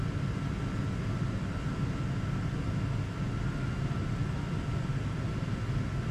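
Steady cabin noise inside a Boeing 777-200ER on the ground before takeoff: a low, even rumble with a thin steady whine above it.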